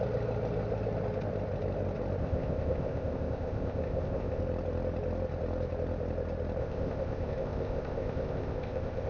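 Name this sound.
car engine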